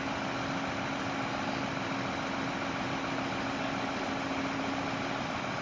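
A John Deere combine's engine running as the machine drives slowly, a steady drone with a steady hum that drops away near the end.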